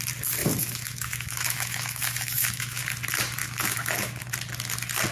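Foil Pokémon booster pack wrapper crinkling and crackling in the hands as it is torn open and the cards are pulled out, in many small irregular crackles.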